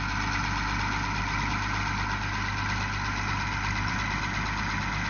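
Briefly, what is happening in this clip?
International Harvester TD-18 crawler's six-cylinder diesel engine running steadily at low speed as the crawler drives.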